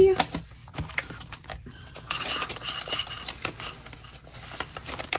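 A woman's voice holds one note for about a second, then paper bills and a clear plastic cash envelope are handled, with faint rustling and small clicks.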